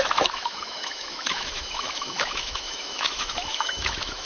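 Flowing river water with many sharp, irregular splashes close by.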